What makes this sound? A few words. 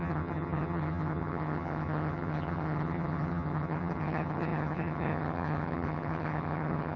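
goose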